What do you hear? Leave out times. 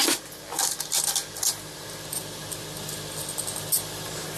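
Steel threaded rods, nuts and washers being handled on a wooden workbench: scattered metallic clinks and knocks, a few of them much louder.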